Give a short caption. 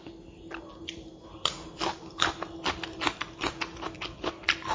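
Close-up eating sounds: a metal spoon scraping a ceramic plate a few times.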